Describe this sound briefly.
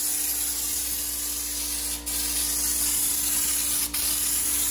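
Air-powered Raptor Liner spray gun applying bed-liner coating: a loud, steady hiss of air and spraying coating. It stops and restarts in many short bursts.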